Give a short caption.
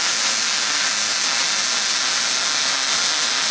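A MIG welding arc from a Miller Multimatic 215 running 0.030 wire with 75/25 argon-CO2 gas, making a continuous noisy crackle as beads are laid.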